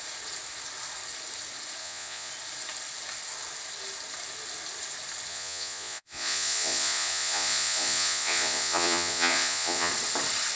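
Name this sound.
frying food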